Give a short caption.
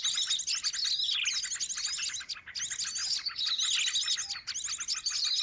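Recorded small-songbird lure call (suara pikat) playing without pause: rapid high trills mixed with repeated falling whistled sweeps, meant to draw small wild birds in.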